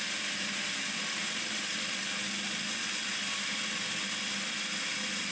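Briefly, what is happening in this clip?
Electric food processor motor running steadily under load, its mixing attachment working minced meat, onion and bread into sausage meat.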